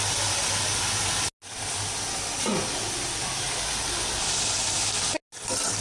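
Ragi biscuit dough pieces deep-frying in hot oil in an iron kadai: a steady sizzle that cuts out abruptly twice for a moment. Near the end a slotted spoon stirs through the oil.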